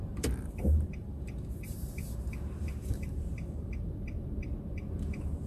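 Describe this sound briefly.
Car driving, heard from inside: a steady low rumble of engine and road noise.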